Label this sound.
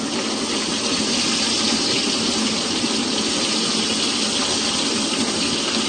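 frying fish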